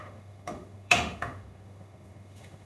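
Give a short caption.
A wooden spoon stirring onions simmering in a little water and oil in a stainless steel frying pan, with sharp knocks of the spoon against the pan and a soft sizzle.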